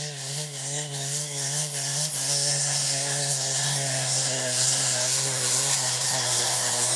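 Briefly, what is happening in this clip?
Turbocharged International pulling tractor's diesel engine at full throttle while pulling the sled.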